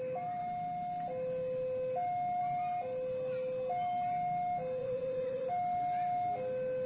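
Railway level-crossing warning alarm sounding a steady two-tone hi-lo signal, switching between a lower and a higher tone about every second, warning that a train is approaching.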